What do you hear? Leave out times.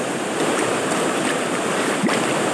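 Shallow rocky river rushing steadily over stones and riffles.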